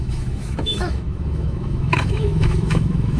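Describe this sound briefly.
Steady low rumble of a car's engine running at idle, heard through an open car door, with a few light knocks.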